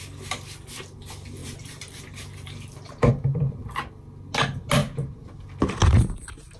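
Small grooming items (hairbrush, comb, a small case) being handled and put down on a hard bathroom counter: a run of light clicks and rustles, then several louder knocks about three to six seconds in.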